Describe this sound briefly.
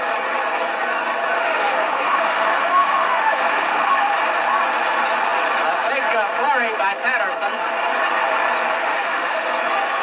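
Steady, unbroken crowd noise from an old boxing broadcast, with faint voices surfacing now and then.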